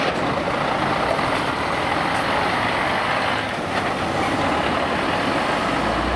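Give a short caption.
Heavy diesel engine of a MAN fire-service water tanker running steadily, with a deeper rumble at times.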